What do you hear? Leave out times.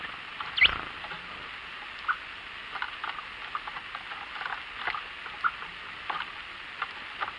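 Small birds pecking at seed on a wooden feeder tray: a steady patter of quiet ticks and clicks.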